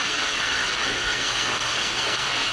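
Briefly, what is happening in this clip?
Pet grooming dryer blowing a steady hiss of air out of its hose while drying a dog's coat.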